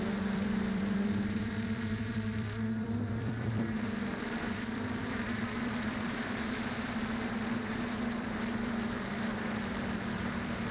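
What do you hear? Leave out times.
DJI Flame Wheel 450 quadcopter's brushless motors and propellers, heard close up from the onboard camera, humming steadily with the pitch wandering slightly up and down.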